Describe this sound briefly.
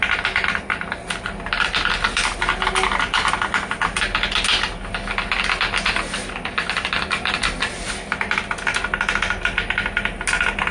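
Fast typing on a KBD75v2 mechanical keyboard fitted with lubed Cream linear switches: a rapid run of keystrokes with a few brief pauses.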